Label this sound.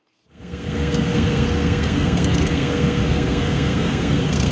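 fan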